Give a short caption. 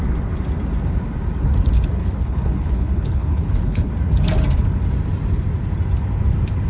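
Box Chevy Caprice driving, its engine and road noise heard inside the cabin as a steady low rumble.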